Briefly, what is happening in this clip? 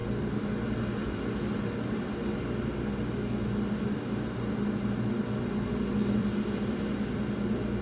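Steady machine hum with a low droning tone, unchanging throughout.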